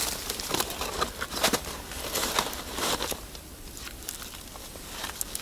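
Dry birch bark being torn and crumpled by hand, gathered as fire tinder: irregular rustling and crackling with sharp little clicks, busiest in the first half.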